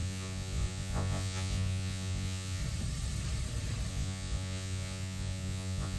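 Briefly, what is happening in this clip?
Fresh chopped tomatoes and garlic sizzling in hot oil in a pan while a wooden spatula stirs them, with a few light taps and scrapes of the spatula against the pan. The sizzle runs steadily throughout.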